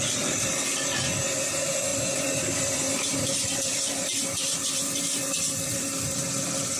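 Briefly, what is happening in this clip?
Food sizzling in hot oil in a wok while a metal ladle scrapes and clanks against the pan.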